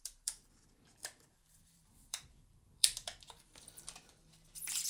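Clear plastic protective film being peeled off a smartphone: a few faint clicks and crinkles of handling, then a sharp click about three seconds in and a louder crackling peel of the film over the last second or so.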